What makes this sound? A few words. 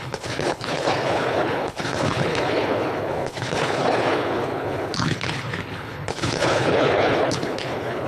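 firework battery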